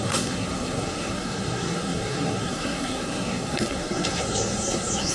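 Baitcasting reel being worked after a cast. There is a sharp click as the spool engages, then a steady low gear hum of the retrieve for about three and a half seconds, ending in another click. Moving water rushes underneath, and a few short bird chirps come near the end.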